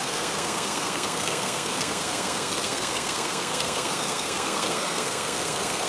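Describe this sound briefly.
Steady rain on a window pane, an even hiss with a few louder individual drops.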